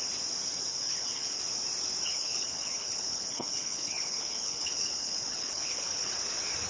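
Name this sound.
insects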